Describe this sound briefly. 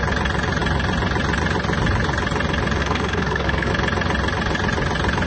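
Kubota L1-185 mini tractor's three-cylinder diesel engine idling steadily, heard close up beside the engine.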